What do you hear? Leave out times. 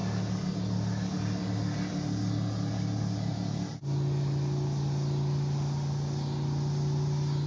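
Motorboat engines running with a steady hum.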